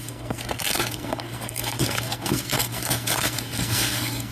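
Cardboard blaster box of Panini Prizm football cards being torn open by hand. It makes a string of short, sharp tearing and crinkling rustles.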